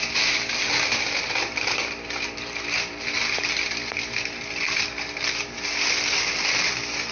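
Aluminium foil crinkling and crackling as it is folded and rolled by hand around a raw embotido meat log. The rustle rises and falls throughout.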